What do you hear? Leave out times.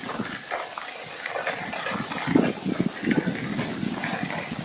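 Wind-driven rain of a tornadic storm picked up by a Ring security camera's microphone. It is a steady hiss, with frequent irregular knocks and thumps of drops and gusts striking the camera.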